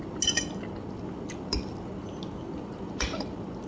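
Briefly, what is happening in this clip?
Metal fork clinking against a ceramic plate while twirling spaghetti.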